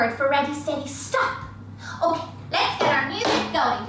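Speech only: a woman's voice in short phrases with brief pauses.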